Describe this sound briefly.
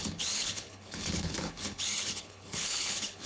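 LEGO Mindstorms NXT Rubik's cube-solving robot at work: its motors whir in rapid short bursts, one after another, as it tilts and twists the cube, with clicks and clatter from the plastic parts and cube.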